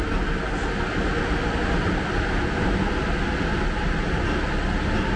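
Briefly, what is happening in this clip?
Budapest M1 Millennium Underground train running between stations, heard from inside the car: a steady, loud rumble of wheels on track with faint whining tones above it.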